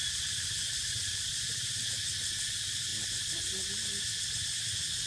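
Steady chorus of insects droning in the trees, a constant high-pitched shrill over a low rumble, with no break.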